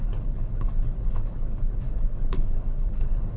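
Computer keyboard keys clicking in an irregular scatter of single keystrokes, over a low steady hum.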